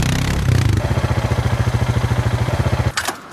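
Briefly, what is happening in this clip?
A KTM RC sport motorcycle's single-cylinder engine runs, settles into an evenly pulsing idle.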